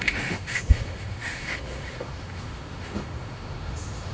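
Irregular clicks and knocks from the camera being handled and moved, bunched in the first second with one low thump, then quieter outdoor background.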